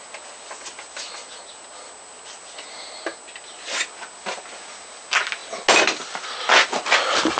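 Hand screwdriver driving a screw through a metal plate into a wooden stock, with faint creaks and ticks. From about five seconds in come several sharp knocks and clatters, the loudest a single knock soon after.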